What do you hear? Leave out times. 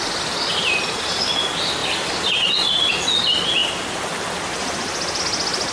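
Steady rush of a waterfall, with a songbird singing three bursts of rapid high chirping phrases over it.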